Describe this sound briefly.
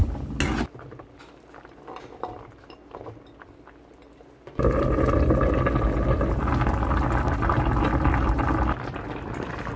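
Soy-braised chicken stew (jjimdak) boiling in a wide pan, a dense bubbling with a few sharp clinks of metal against the pan.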